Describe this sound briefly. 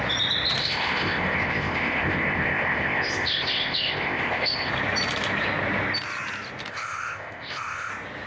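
Blue-and-white flycatcher singing.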